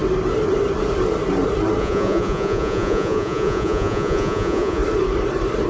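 A gummy bear burning violently in molten potassium chlorate in a clamped test tube, flame and smoke jetting from the tube's mouth with a steady, unbroken rushing hiss.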